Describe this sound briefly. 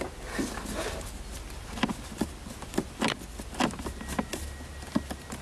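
Scattered clicks and light knocks from a screwdriver and fingers working a Phillips-head screw out of plastic dashboard trim.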